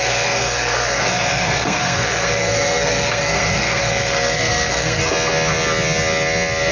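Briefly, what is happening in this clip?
Corded electric dog clippers running with a steady hum as they are worked through a shih tzu's coat.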